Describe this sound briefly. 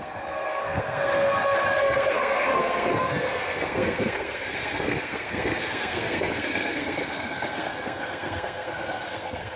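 An electric-hauled passenger train passing at speed: a whine from the locomotive swells as it comes near, the wheels clack over the rail joints as the coaches go by, and the noise fades slowly as the train runs off into the distance.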